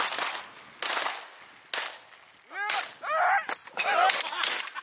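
Shotgun shots fired at geese passing overhead, several sharp reports about a second apart, with geese honking between the later shots.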